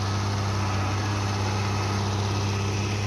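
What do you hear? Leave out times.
Ford TW-20 tractor's turbocharged six-cylinder diesel running steadily under load, pulling a five-shank subsoiler through hard, compacted ground.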